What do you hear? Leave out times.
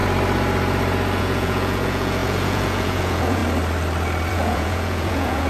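Heavy diesel engine running steadily.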